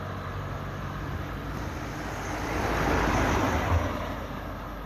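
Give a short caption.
Three cars passing one after another on an asphalt road.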